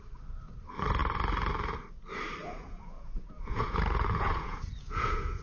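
A man breathing heavily close to the microphone: about four slow breaths in and out, alternately stronger and weaker, roughly every second and a half.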